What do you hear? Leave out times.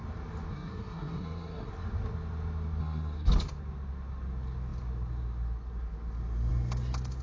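Zeus sidecar's engine pulling through town.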